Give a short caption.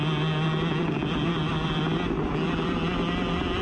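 Single-cylinder racing kart engine at full throttle.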